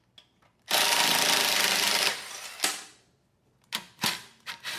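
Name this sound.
air blower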